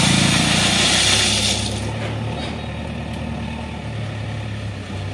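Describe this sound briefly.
JCB backhoe loader's diesel engine running as the machine works.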